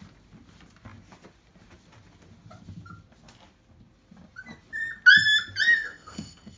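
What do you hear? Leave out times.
Four-week-old Entlebucher puppies: soft scattered clicks and rustles for most of the time.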